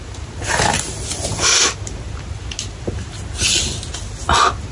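Hands running through and lifting long hair, giving four short rustling swishes; the second and last are the loudest.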